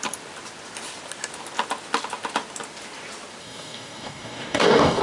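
Light taps of a hand on oiled dough inside a plastic food container, then near the end a burst of sharp plastic clatter and clicks as the airtight lid is pressed down onto the box.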